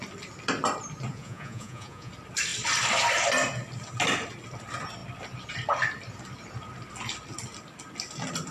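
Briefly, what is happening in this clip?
Steel ladle knocking against a cooking pan as moringa (drumstick) leaves are stirred into a pan of gravy, with liquid sloshing and dripping.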